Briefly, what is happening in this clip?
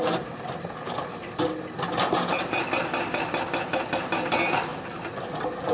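JCB 3DX backhoe loader's diesel engine running under load as the rear backhoe bucket digs into rocky soil. Stones and the steel bucket clatter and knock repeatedly over the engine noise.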